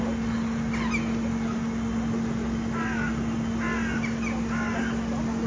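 Crow cawing: a series of short, harsh caws, most of them close together in the second half, over a steady low hum.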